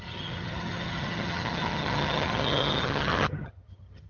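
Truck engine running steadily on the highway with a low, even hum. It cuts off abruptly about three and a half seconds in.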